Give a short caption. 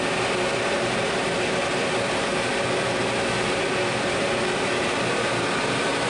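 Steady whir and hum of an ÖBB class 1116 Taurus electric locomotive on a Railjet, standing at the platform with its cooling fans and transformer running. It holds several constant tones under the fan noise, with no change in pitch or level.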